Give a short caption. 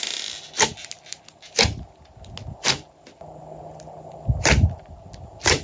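Glossy slime being squeezed and kneaded by hand, giving wet squelches, crackles and sharp pops.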